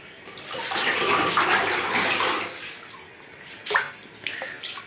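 Shallow bathwater in a tub swishing and splashing for a couple of seconds, then a single sharp click a little after three and a half seconds in, followed by a few faint ticks.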